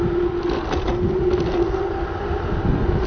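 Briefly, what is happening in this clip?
Mountain bike rolling fast down a steep paved road: wind rumbling on the handlebar-mounted microphone and a steady hum from the bike that drifts slightly up and down in pitch with speed. A few brief clicks and knocks come through along the way.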